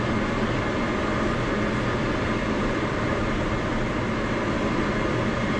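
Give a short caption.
Steady cabin drone of a Boeing 777-300ER taxiing after landing: its GE90-115B engines run at low thrust, heard through the cabin wall along with a steady low hum.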